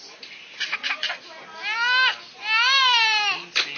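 A toddler crying while his hair is cut: two long, high wails in the second half, each rising and then falling in pitch, with a few short sharp sounds about a second in.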